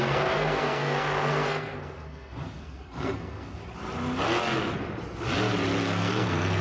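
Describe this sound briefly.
Monster truck engine revving in repeated surges, its pitch climbing and falling with each one.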